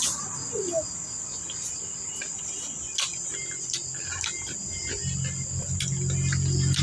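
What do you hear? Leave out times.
Crickets chirring in a steady high, even tone, with a few sharp clicks scattered through.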